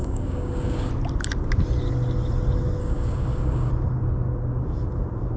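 A steady low rumble with a faint, even hum through it, and a few short clicks about one and a half seconds in.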